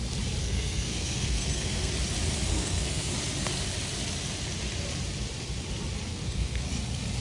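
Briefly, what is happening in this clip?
Meat sizzling on a Korean barbecue grill plate: a steady hiss that swells and eases a couple of times, over a low steady rumble.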